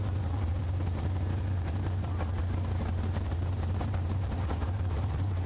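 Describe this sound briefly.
Race car engine running at a steady idle, a low rumble heard from inside the cockpit.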